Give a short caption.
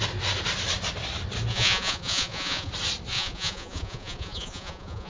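Oil paint being scrubbed onto a large canvas in quick, irregular rubbing strokes.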